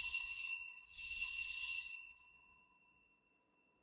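Altar bells rung at the elevation of the chalice during the consecration: a cluster of small bells ringing, swelling again about a second in, then fading away by about three seconds in.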